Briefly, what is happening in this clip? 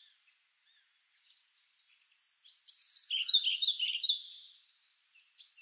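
Woodland birdsong.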